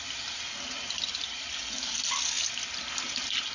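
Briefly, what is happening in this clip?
Kitchen faucet running into a stainless steel sink while a wet tie-dyed shirt is squeezed and rinsed under the stream to wash out excess dye, with a few short splashes.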